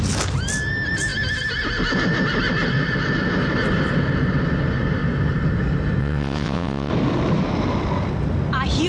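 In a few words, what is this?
horse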